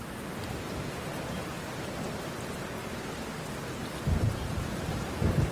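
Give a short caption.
Steady rain falling, with rolls of thunder.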